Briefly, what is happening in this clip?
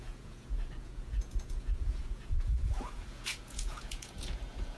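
Handling noises close to the microphone.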